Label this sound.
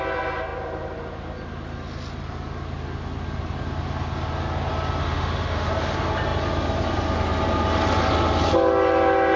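freight train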